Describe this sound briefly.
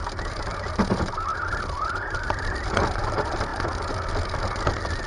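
Traxxas Slash RC truck's electric motor and gears whining up and down in pitch as it speeds up and slows, heard close up from on board, with rumbling noise from driving over pavement and grass.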